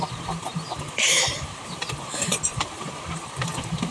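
Spoons and forks clinking lightly on plates during a meal, with one short, loud hiss about a second in.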